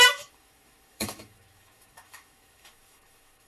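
A hand-squeezed bulb horn honks once, briefly. About a second later comes a single thump, followed by a few faint clicks.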